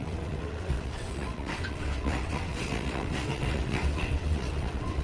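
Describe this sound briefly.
Malioboro Ekspres passenger train running on the rails, heard from on board: a steady rumble of the wheels with scattered sharp clacks.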